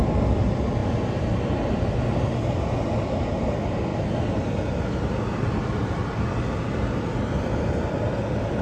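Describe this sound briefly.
Electric train running, a steady rumble throughout.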